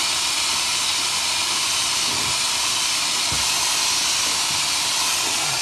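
Steam hissing steadily out of a cast-iron steam radiator whose supply valve is not yet fully closed.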